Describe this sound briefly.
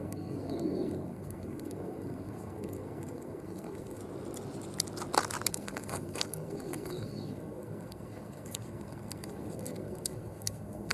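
Cat licking paste from a squeezed lickable treat tube.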